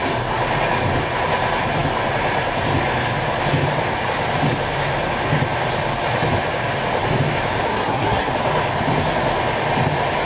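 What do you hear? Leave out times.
Passenger train running along the track: a steady rumble and hiss of wheels on rails, with a few light clicks scattered through it.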